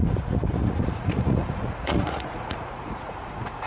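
Car door shut with one solid thud about two seconds in, after a second or so of rustling and low knocks.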